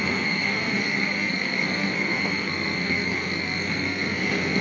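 Crane cab's high-wind alarm buzzer sounding as one continuous high-pitched tone, set off by wind above 21 m/s, over a low rumble of storm wind.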